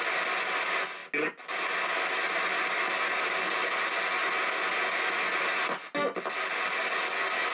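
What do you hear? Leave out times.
P-SB7 spirit box sweeping through radio stations, played through stereo speakers.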